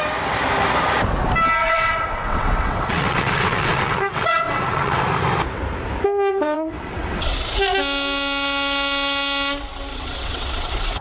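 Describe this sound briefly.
British railway locomotive horns and whistles sounding one after another in a string of separate clips. Most are short blasts that step between pitches.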